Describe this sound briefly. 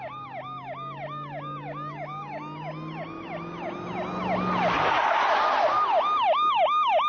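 Emergency vehicle sirens approaching.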